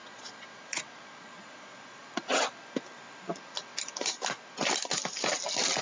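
Shrink-wrapped cardboard trading-card boxes being handled and opened: crinkling plastic wrap and cardboard. A few scattered crackles give way to a dense run of crinkling and tearing over the last two seconds or so.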